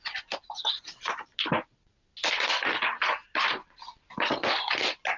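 Pages of a picture book being handled and turned: a run of short paper rustles and crinkles.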